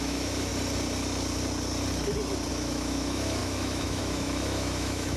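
Motorcycle engine running steadily, heard from the pillion seat as the bike rides over a rough, rocky dirt track.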